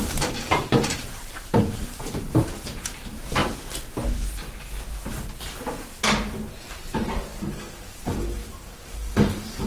Vogue Theatre, River St., Manistee, MI, USA - Projector Booth
Tour of old projector booth, shortly before start of renovation project (theatre built in 1938). Voice of Travis Alden. Climbing ladder, sounds of old projector parts piled on floor and metal cabinets for film reels. Stereo mic (Audio-Technica, AT-822), recorded via Sony MD (MZ-NF810).
23 March 2011